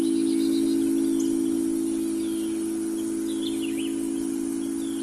Recorded with a Marantz PMD661 and a pair of DPA 4060s